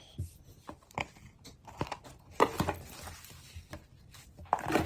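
Packaging being handled: a clear plastic bag crinkling and a canvas pouch rustling, in short irregular crackles, the loudest about halfway through and near the end.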